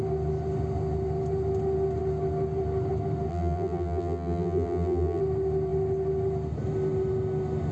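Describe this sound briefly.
NefAZ 5299 city bus heard from inside the cabin while driving at a steady speed.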